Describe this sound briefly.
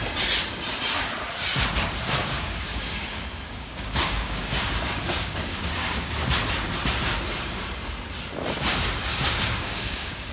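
Container freight train passing close by: the steady rumble of its wagons' wheels on the rails, with repeated clickety-clack knocks as the wheels cross the rail joints.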